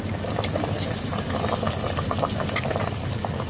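Chicken and wax gourd curry simmering in an aluminium pot: a faint bubbling with many small scattered pops and a few sharper clicks.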